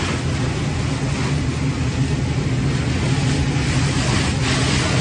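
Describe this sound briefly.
Steady drone of a fire engine's engine running its pump.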